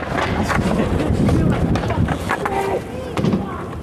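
Skateboard wheels rolling on concrete, with several sharp clacks of the board.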